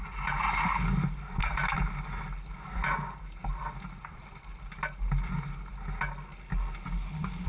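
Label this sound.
sailboat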